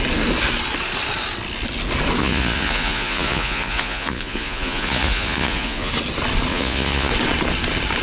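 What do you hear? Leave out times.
Mountain bike rolling down a dirt singletrack: tyre noise on the dirt, with frequent sharp clicks and rattles from the bike over bumps, and wind on the microphone.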